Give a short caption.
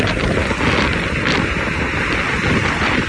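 Heavy wind buffeting on the microphone.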